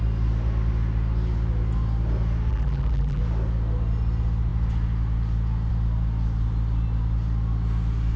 Roman-Herzog-Straße, München, Deutschland - Major Construction Site Freiham
A new district of Munich is being built in Freiham.